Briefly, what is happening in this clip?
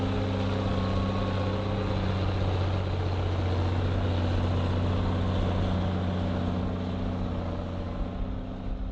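Ford TW-25's six-cylinder turbo diesel, on a straight-through exhaust, working under load pulling a subsoiler.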